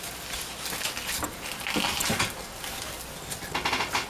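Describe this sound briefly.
Braided hay twine rustling and scraping as it is wrapped and pulled tight around a forged steel knife handle by hand, with scattered light clicks and taps.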